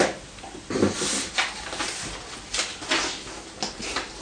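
Objects being moved about and set down on a table: a string of short knocks and scrapes, a few a second apart.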